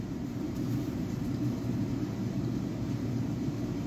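Steady low rumbling background noise with no speech.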